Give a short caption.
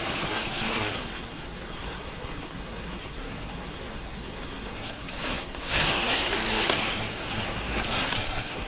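Rain falling on a window pane, a steady patter that swells louder several times.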